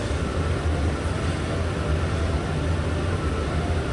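Steady low background rumble with a faint hiss, with no distinct event.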